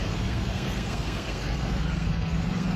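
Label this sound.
engine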